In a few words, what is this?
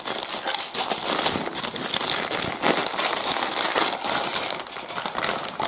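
plastic wrap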